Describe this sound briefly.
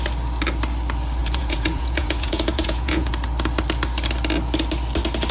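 A Gideon hand-cranked plastic meat grinder being turned, its feed screw forcing beef chunks through the cutting blade and plate: a steady run of small clicks and crackles.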